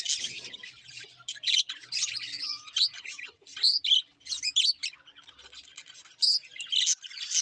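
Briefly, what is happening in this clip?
Budgerigars chattering and warbling.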